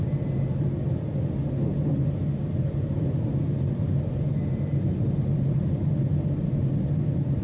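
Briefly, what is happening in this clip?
Interior running sound of a JR Hokkaido 721 series 0 electric multiple unit, the thyristor phase-controlled type: a steady low rumble of wheels and motors.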